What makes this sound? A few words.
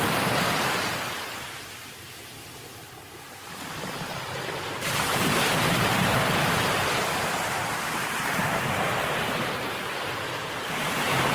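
rushing noise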